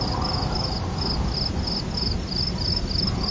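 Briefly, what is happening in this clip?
Insects chirping in a rapid, even, high-pitched pulse over a low rumble and a faint steady hum.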